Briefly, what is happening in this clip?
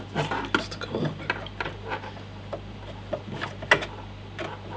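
Sleeved modular cables being handled and their plastic connectors plugged into a Corsair RM750x power supply: scattered clicks and small knocks with cable rubbing.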